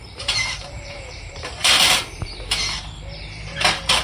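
Servo-driven flipper arm of a small fighting robot being tested: a few short sharp noises, the loudest about two seconds in.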